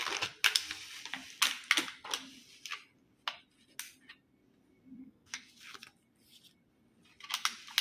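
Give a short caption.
Clear plastic candy tray and its wrapping crinkling and clicking as it is handled and opened.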